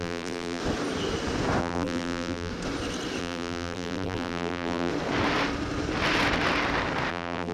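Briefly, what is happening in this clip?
Electric go-kart on track: a motor whine that shifts in pitch with speed, under a constant rush of tyre and wind noise. The noise swells into short louder rushes several times.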